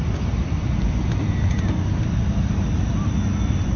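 Steady low outdoor rumble with no distinct source, carrying a couple of faint short chirps.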